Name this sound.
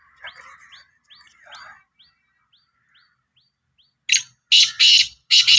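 francolin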